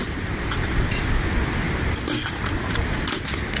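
An axe chopping wooden planks: a few sharp, separate knocks as the blade bites into the wood, spaced about a second apart.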